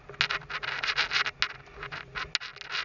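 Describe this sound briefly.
Kayak paddling.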